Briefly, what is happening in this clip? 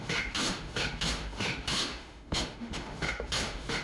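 Backsaw crosscutting a pine board by hand.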